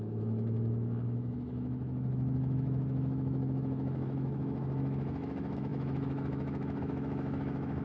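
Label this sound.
drone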